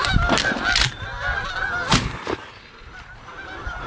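A flock of geese honking overhead, with one loud shotgun shot about two seconds in.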